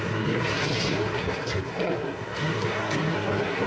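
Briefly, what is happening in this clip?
Komatsu PC150 hydraulic excavator's diesel engine running with a steady hum as it works.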